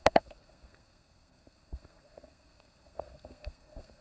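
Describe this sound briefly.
Muffled underwater ambience picked up by a submerged camera: low rumbling water movement with scattered faint clicks and knocks.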